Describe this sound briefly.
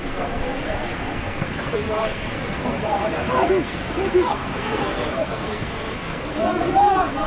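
Open-air sound of a football match: players and nearby spectators calling out and talking.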